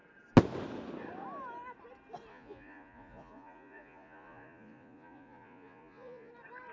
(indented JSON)
{
  "title": "Rte de L’Izoard, Arvieux, France - Arvieux en Queyras - Feu d'artifice du 14 juillet",
  "date": "2001-07-14 22:30:00",
  "description": "Arvieux en Queyras\nFeu d'artifice du 14 juillet\nAmbiance",
  "latitude": "44.77",
  "longitude": "6.74",
  "altitude": "1581",
  "timezone": "Europe/Paris"
}